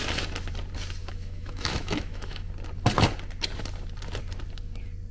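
Food being served onto a paper plate: crinkling of packaging and scattered light clicks and scrapes of utensils, the loudest right at the start and about three seconds in. A low steady hum runs underneath.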